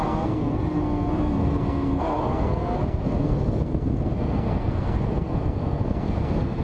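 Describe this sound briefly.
Sport-bike engines running at road speed under a heavy rush of wind over the camera.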